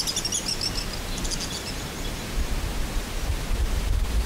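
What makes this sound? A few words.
animal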